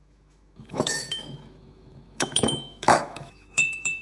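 Kitchen crockery clinking: a ceramic mug and other dishes are set down and knocked together on a stone benchtop. There are about five sharp clinks with a short ring, starting about a second in.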